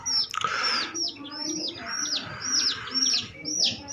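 Newly hatched domestic chicks peeping: a steady run of short, high, falling peeps, about three a second, with several chicks overlapping more densely near the end.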